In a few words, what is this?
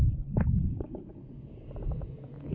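water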